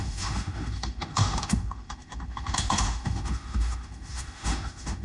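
Seat belt hardware, the metal latch plate, buckle and clamp, clicking and rattling as the rear seat belt is handled and buckled in: scattered light clicks, the sharpest about one and a half seconds in and just after three.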